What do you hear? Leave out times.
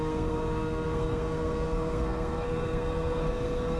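KTM EXC 125 two-stroke single-cylinder engine running hard at high revs in a high gear, its pitch climbing slowly as the bike gains speed, with wind rushing over the helmet camera.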